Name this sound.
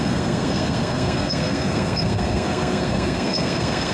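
animal chirp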